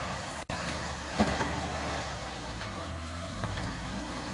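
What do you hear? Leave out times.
Rock-crawling Jeep's engine under throttle as it climbs over boulders, the engine note rising and falling a couple of times as the driver works the gas, with a few sharp knocks.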